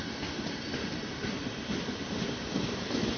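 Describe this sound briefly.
A passenger train of coaches hauled by an E.464 electric locomotive runs past on the rails.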